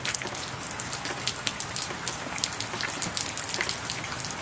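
Rain falling: a steady hiss with many sharp raindrop taps close by, cutting off suddenly near the end.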